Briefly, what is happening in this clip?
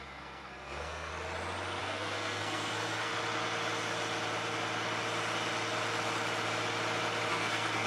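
Fiat 180-90 tractor's six-cylinder diesel engine working under load while pulling a mounted plough through the soil.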